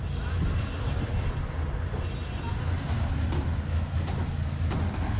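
Concrete mixer engine running steadily with a low drone during a concrete pour, with two sharp knocks in the second half.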